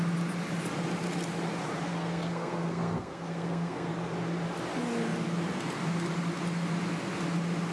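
Steady low machine hum over an even background noise.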